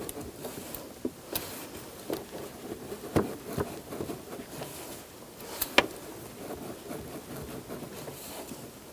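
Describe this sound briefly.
New rubber power steering return hose being twisted and pushed onto a steel tube by a gloved hand.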